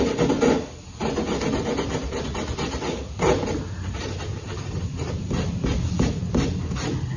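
80-grit sandpaper on a hand sanding block scuffing the painted edge of a fiberglass trunk lid, in repeated back-and-forth strokes, with a short pause about half a second in.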